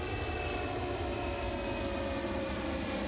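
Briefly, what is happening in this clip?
C-17 Globemaster III taking off and climbing out on its four turbofan engines at takeoff thrust: a steady, loud, deep rumble with a jet hiss.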